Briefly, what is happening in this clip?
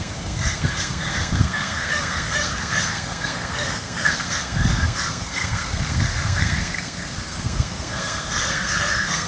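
Sandhill cranes calling.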